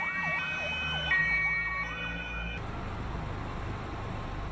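Emergency vehicle sirens sounding together: a two-tone siren stepping between high and low notes and another siren wailing quickly up and down. They cut off suddenly about two and a half seconds in, leaving a steady low rumble of noise.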